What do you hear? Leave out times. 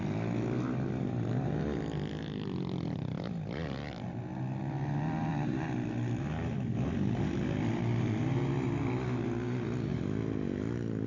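Several 150–160 cc single-cylinder four-stroke pit bike engines racing on a dirt track, their pitch rising and falling over and over as the riders open and close the throttle.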